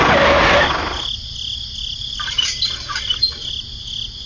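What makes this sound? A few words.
tractor engine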